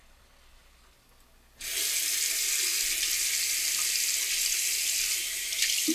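Bathroom sink tap running for about five seconds while water is splashed on the face, starting suddenly and cutting off abruptly, with a brief sharp sound just before it stops.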